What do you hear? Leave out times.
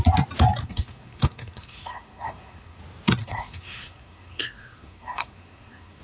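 Typing on a computer keyboard.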